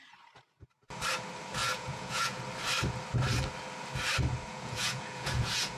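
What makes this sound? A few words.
wood rubbing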